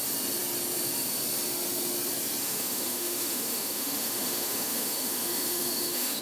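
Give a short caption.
Steady industrial machine noise from a structural steel drilling, sawing and coping line.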